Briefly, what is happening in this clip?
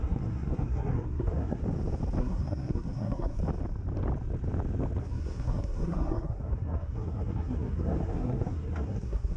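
Motorcycle engine running under way while riding.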